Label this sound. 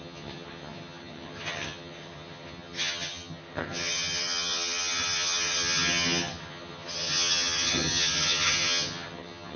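power tool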